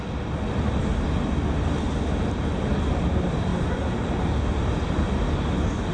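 Steady, loud machine-like rumble and hiss with faint steady high tones, unchanging throughout.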